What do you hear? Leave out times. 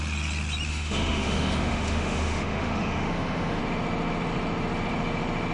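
John Deere tractor's diesel engine running steadily at working speed in the field.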